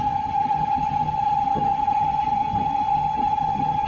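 A steady high alarm tone, held without a break, over a low irregular rumble. It is the warning signal of a fire training simulator announcing a rollover.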